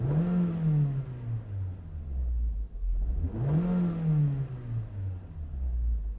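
Toyota 70-series Voxy's 2.0-litre four-cylinder engine free-revved twice in Park. Each rev climbs quickly, to about 4,500 rpm on the second, then sinks slowly back to idle.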